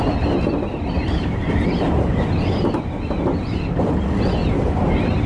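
Tobu Isesaki Line electric train running at speed, heard from inside: a steady rumble of wheels on rail, with a wavering high whine rising and falling over it.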